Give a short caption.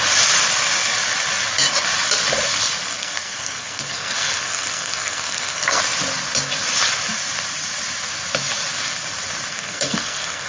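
Food frying in a pan.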